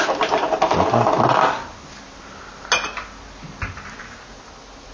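Flour being tipped and knocked out of a container into a glass mixing bowl: a quick run of light ticking and rustling for about a second and a half, then two single clicks.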